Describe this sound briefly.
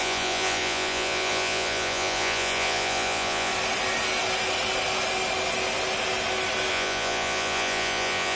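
Industrial four-sided wood planer (moulder) running continuously, a steady, even machine noise with a constant tone through it.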